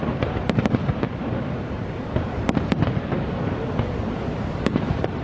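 Aerial fireworks shells bursting as sharp cracks: a quick cluster of about four a second in, a pair near three seconds, then two more around five seconds. Under them runs a steady low rush of noise, the roar of the waterfall below.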